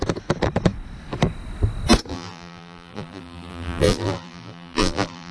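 Gunshots: three sharp single shots a second or two apart, the first about one and a half seconds in, with lighter clicks and knocks before them.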